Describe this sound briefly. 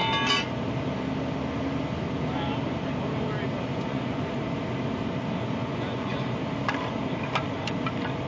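Steady engine drone of emergency vehicles and rescue equipment running at a crash scene, with rescue workers talking in the background.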